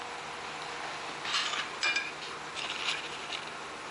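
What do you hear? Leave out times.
Chopsticks and tableware clinking lightly on a ceramic plate a few times.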